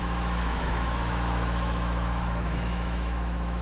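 Steady drone of a trailer-mounted Schwing concrete pump's engine and a ready-mix concrete truck running side by side.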